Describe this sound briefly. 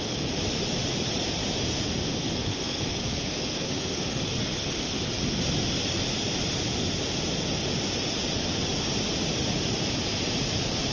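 Ocean surf breaking and washing up a sandy beach: a steady wash of wave noise.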